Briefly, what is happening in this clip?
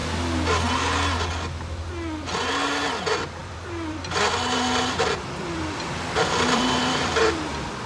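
Electric windshield-washer pump switched on and off over and over.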